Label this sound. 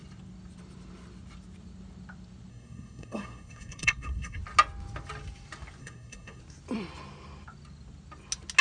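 wrench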